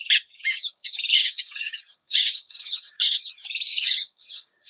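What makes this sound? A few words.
bird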